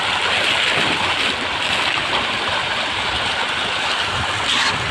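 A dense shoal of farmed fish churning and splashing at the pond surface in a feeding frenzy, a steady rushing of broken water with a few louder splashes, the sharpest a little after four and a half seconds in.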